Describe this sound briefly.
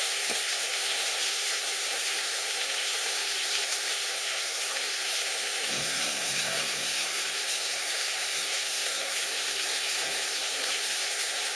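Heavy rain pouring down onto a flooded street: a loud, steady hiss of downpour that does not let up.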